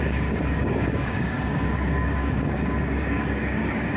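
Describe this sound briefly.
Steady low drone of a ro-ro passenger ferry's engines under way, with a faint steady whine above it and wind buffeting the microphone on the open deck.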